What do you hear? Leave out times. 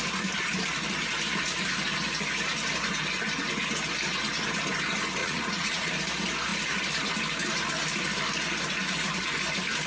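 Steady rushing of running water in the background, even throughout.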